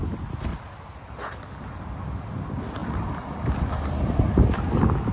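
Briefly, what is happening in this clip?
Footsteps crunching on gravel, irregular steps over a steady low rumble.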